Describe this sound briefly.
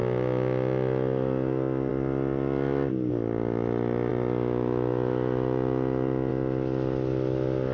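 Suzuki GSX-S150's single-cylinder engine running while riding at road speed, its note slowly climbing.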